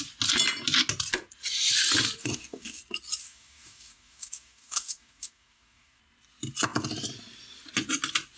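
Clinking and clattering of metal parts while the disc is changed on a bench-mounted angle grinder: the flange nut and abrasive discs are handled and set down on the workbench. The grinder is not running. A burst of clinks comes at the start, then a brief scrape, a quiet pause, and more clatter near the end.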